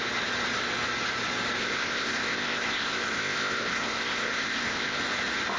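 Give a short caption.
Steady machine whir and hum with a few fixed whining tones and a low drone, unchanging in level.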